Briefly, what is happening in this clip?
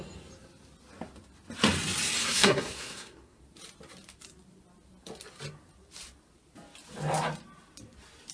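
Kitchen handling sounds of a baking tray and oven.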